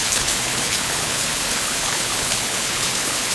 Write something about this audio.
Thunder during a tropical storm. Recorded in Kuala Lumpur, Malaysia, with a Zoom H6.